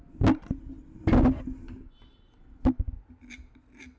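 Three sharp knocks on a tabletop as the small canvas board and metal palette knife are handled, the middle one a longer scrape. Then a run of quieter strokes as the palette knife scrapes paint across the canvas.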